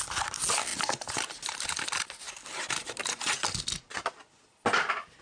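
Clear plastic blister of a carded toy car being torn and crinkled open by hand, the stiff plastic crackling and snapping as it is pulled away from the cardboard backing. It goes briefly quiet, then one more short crackle near the end.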